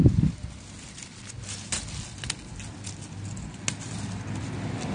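Green beans being picked by hand off the vine: leaves rustling and a few sharp snaps, after a dull low thump right at the start.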